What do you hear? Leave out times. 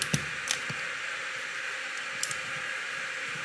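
Scattered light clicks and taps of a screwdriver working a stubborn laptop heatsink screw that won't turn, over a steady hiss.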